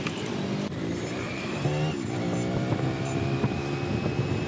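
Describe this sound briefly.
A motorcycle engine running and street traffic noise, heard from a rider moving through town.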